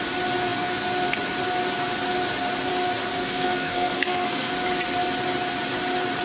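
Steady drone of running factory machinery, a continuous noise with a steady whine through it, and a couple of faint taps about a second and a half and four seconds in.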